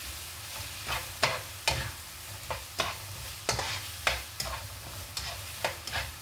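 Chicken pieces and chopped tomato sizzling in a hot wok while a silicone spatula stirs and scrapes them, in quick irregular strokes of about two a second over a steady frying hiss.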